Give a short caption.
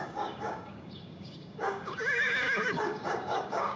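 Farmyard fowl sounds fading in: short calls from chickens.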